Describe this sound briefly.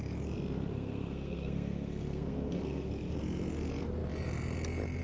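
Honda CG 160-series motorcycle's single-cylinder engine running at road speed.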